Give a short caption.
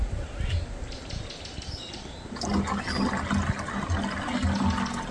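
Water sloshing and pouring into a plastic jerrycan.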